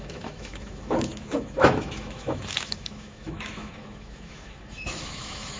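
Curved-surface screen printing machine working: a series of knocks and clatters from its moving parts, the loudest about two seconds in, then a steady hiss starting about five seconds in.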